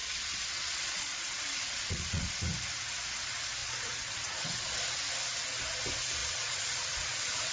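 Water hitting hot oil and curry masala in a metal karahi, a steady loud sizzling hiss as it bubbles and is stirred with a metal spoon. A few low thumps about two and a half seconds in.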